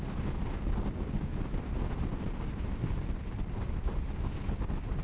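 Steady rush of wind buffeting the camera microphone on a Kawasaki Ninja 650 sport bike at highway speed, mixed with engine and road noise; a dense, low-heavy rumble with no break.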